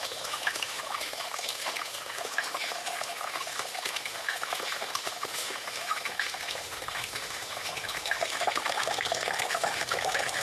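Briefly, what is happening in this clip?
Water steadily trickling and splashing from a small garden waterfall and wooden water wheel into a shallow concrete pond.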